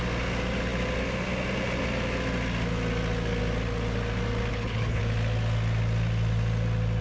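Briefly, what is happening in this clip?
Cat 257 tracked skid steer's diesel engine running steadily while the machine works its bucket and turns on its rubber tracks.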